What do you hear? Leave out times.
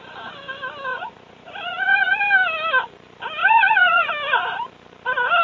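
Newborn red fox cubs whimpering in the den.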